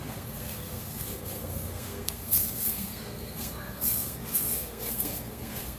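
Corn tortillas cooking on a hot comal over a gas burner: a steady low hum, with several short, soft hisses in the middle stretch.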